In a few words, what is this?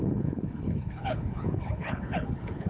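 dog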